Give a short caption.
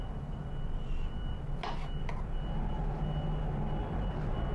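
Ceramic knife slicing strawberries on a wooden cutting board.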